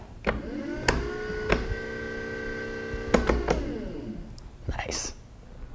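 Small electric trolling motor switched on with a click, spinning up to a steady whine, running about two seconds, then clicked off and winding down. A few more light clicks come before and after it.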